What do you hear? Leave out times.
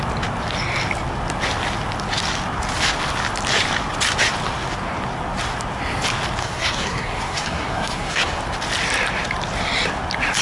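Slow, irregular footsteps on dry grass and dirt, heard as faint scattered crunches and clicks over a quiet, steady outdoor background.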